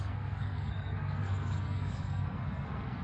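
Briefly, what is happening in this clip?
Outdoor background of a steady low engine hum with a wash of noise over it, and short high bird chirps scattered through.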